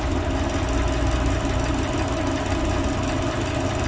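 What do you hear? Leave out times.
Steady machine hum with a constant mid-pitched tone over a low rumble.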